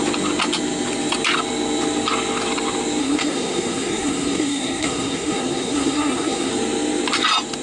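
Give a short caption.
A steady machine-like hum with several held tones, under scattered light clicks and taps as a metal tin, a clear plastic sheet and a marker are handled on the work table.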